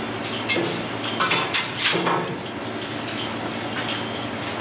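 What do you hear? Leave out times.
Kitchen clatter: scattered clinks and knocks of pots and utensils being handled, over a steady background hum.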